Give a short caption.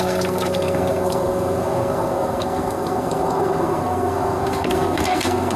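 Antifreeze and distilled water pouring from a plastic jug into a plastic bucket, mixed 50-50 as engine coolant.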